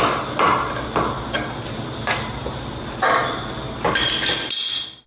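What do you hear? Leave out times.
Scattered knocks and clicks as someone shifts in and gets up from a desk chair at a desk, ending in a short burst of rustling that cuts off suddenly.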